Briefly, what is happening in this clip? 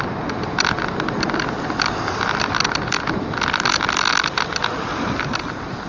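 Wind rushing over the microphone while moving along a road.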